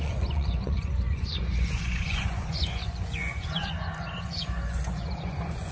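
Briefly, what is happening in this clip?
Outdoor field ambience.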